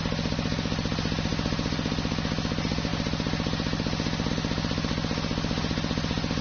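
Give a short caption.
Homemade circular sawmill running with its large blade spinning free, not cutting. It makes a steady mechanical hum with a constant low tone from the blade and its drive.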